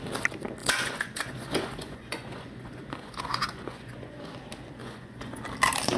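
Crisp fried panipuri (fuchka) shells crackling and crunching as they are cracked open with the fingers and chewed. The sharp crunches come in irregular clusters, and the loudest group falls near the end.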